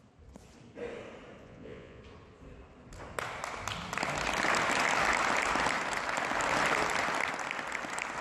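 An audience clapping. The applause starts about three seconds in and builds to steady clapping, with a few sharper single claps standing out near the end.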